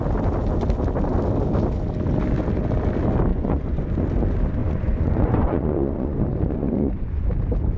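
Loud wind buffeting the camera microphone of a rider moving at speed on an electric off-road skateboard. It eases about six and a half seconds in as the board slows.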